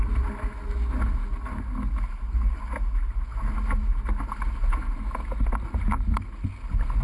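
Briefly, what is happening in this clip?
A D-One sailing dinghy under way: water rushing and splashing at the bow, with wind rumbling on the microphone and frequent short slaps of spray.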